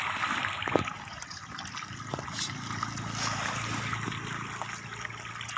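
Many fish splashing and churning at the surface of a pond as they feed, a steady patter of small splashes.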